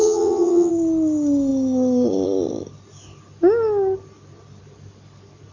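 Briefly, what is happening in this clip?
A young child's wordless voice.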